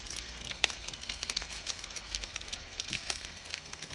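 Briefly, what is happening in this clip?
Steady rain falling on garden foliage.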